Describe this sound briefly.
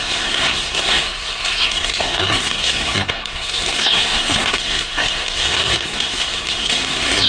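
Stick (MMA) arc welding with a Pocweld MMA 200 mini inverter, a 4 mm electrode at 200 A: a steady crackle and sizzle of the arc and spatter, broken by a few very short gaps. The inverter is holding the arc under this heavy continuous load without cutting out into thermal protection.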